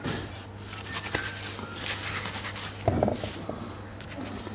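Crumpled, water-damaged trading cards being handled, crinkling and crackling with quick irregular rustles, and a dull thump about three seconds in.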